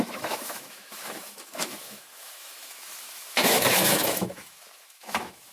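Clear plastic storage bin being handled and pushed onto a refrigerator shelf: a few light knocks and bumps, then a loud scraping clatter of about a second just past halfway, and one more knock near the end.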